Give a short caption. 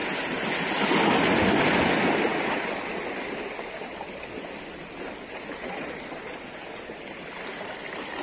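Waves washing against a rock breakwater.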